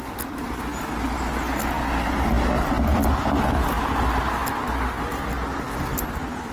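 Road traffic: a motor vehicle passing on the street, swelling to its loudest about two and a half to three and a half seconds in and then fading, over a steady low rumble.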